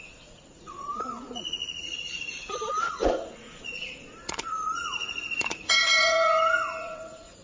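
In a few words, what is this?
bird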